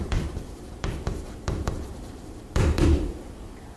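Writing by hand: a run of sharp taps and short scratches of the writing tool on its surface, the two loudest taps close together about three seconds in.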